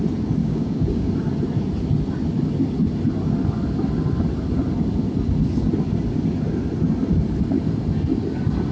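Jet airliner cabin noise in flight: the steady, deep rumble of engines and airflow heard from inside the cabin at a window seat.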